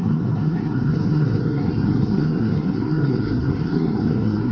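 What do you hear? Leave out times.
A ferry's engine running with a steady low drone.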